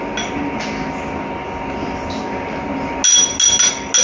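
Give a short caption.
A spoon clinking against a dish.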